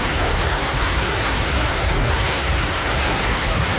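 Small waterfall rushing steadily down a granite rock channel, white water splashing.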